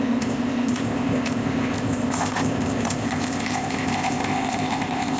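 Self-serve bean-to-cup coffee machine running through its grind-and-brew cycle: a steady hum with a sharp click about half a second in. The sound grows busier from about halfway, as coffee starts to flow into the cup.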